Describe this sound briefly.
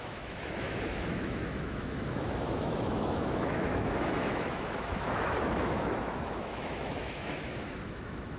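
Sea waves breaking on a beach and washing back.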